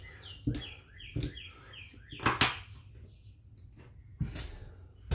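Clay casino chips clicking as they are set down one by one on a craps table's felt and picked from a chip rack: a string of sharp clacks. About half a second in, a small bird chirps a quick run of short, high, falling notes.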